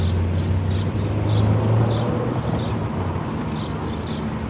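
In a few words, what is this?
crossing bell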